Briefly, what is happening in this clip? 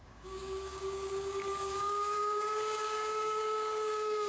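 Steam locomotive whistle.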